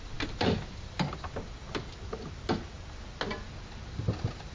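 Irregular hard clicks and light knocks from a windshield wiper arm being handled and fitted onto its pivot at the cowl, with the sharpest about half a second in and again near three seconds.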